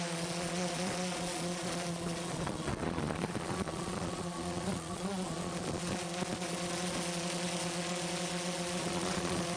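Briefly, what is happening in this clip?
Multirotor drone's motors and propellers humming steadily, heard from the drone's own camera, with a buzzy pitched drone over rushing air.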